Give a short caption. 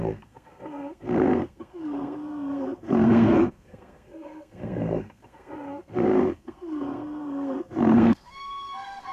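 A run of different animal calls.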